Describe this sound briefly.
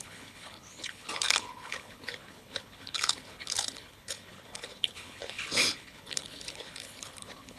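People biting and chewing crunchy food, with sharp crunches at uneven intervals between quieter chewing.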